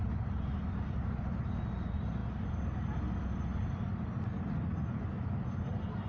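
Bus engine running with a steady low rumble, heard from inside the cabin with street traffic around it. The deepest part of the rumble drops away about three and a half seconds in.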